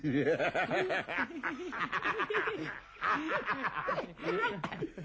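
A person laughing heartily in quick, pitched bursts, breaking off briefly about three seconds in and then laughing again.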